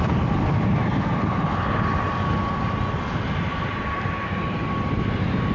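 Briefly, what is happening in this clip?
Airbus A319 airliner's jet engines on final approach to land: a steady whine over a broad rushing noise that grows slowly louder as the plane nears.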